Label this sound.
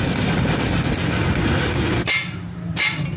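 arc welder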